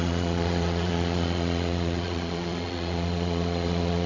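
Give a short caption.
Cessna 172's piston engine and propeller droning steadily in cruise flight, heard inside the cabin with the rush of air.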